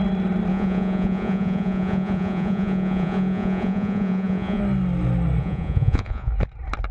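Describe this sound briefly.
DJI Phantom 1 quadcopter's electric motors and propellers buzzing loudly, heard from the GoPro mounted on the drone, the pitch wavering with the throttle.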